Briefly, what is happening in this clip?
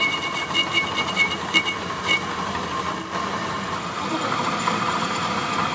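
Metal lathe running, its tool cutting a spinning steel workpiece and peeling off long curled chips: a steady machining noise.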